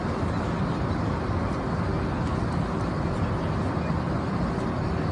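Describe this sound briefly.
Steady airliner cabin noise: an even, low rumble and hiss with no distinct events.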